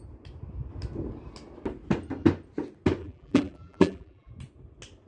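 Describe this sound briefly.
Children slapping the head of a plastic toy drum with their open hands.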